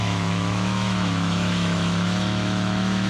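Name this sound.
engine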